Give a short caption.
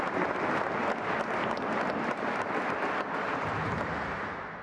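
Audience applauding steadily in a large hall.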